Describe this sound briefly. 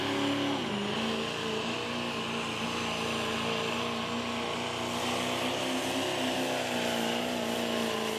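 Turbocharged diesel engine of a Chevrolet Silverado pickup at full throttle pulling a weight-transfer sled.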